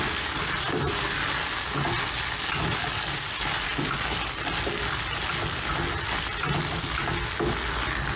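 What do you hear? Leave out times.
Chickpeas and wilted spinach in a tomato-spice masala sizzling in a stainless steel pan while being stirred with a wooden spoon, the spoon scraping and knocking irregularly against the pan.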